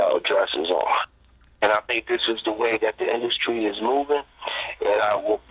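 Speech only: a man talking over a telephone line, the voice thin and cut off above the middle range, with a short pause about one and a half seconds in.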